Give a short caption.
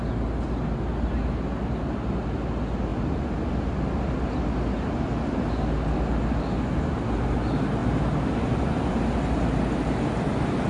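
V/Line VLocity diesel multiple unit running into the platform and rolling past at close range: a steady diesel drone and rumble that grows a little louder as the train draws alongside.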